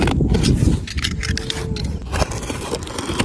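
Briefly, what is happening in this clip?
Scattered sharp clicks and scrapes over a steady low rumble.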